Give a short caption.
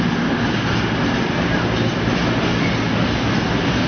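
A train running at a station platform.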